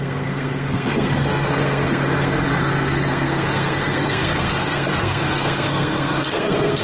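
LMS Ivatt Class 2MT tank locomotive moving slowly under steam: a steady hiss starts suddenly about half a second in, over a low steady hum, with a few clanks near the end.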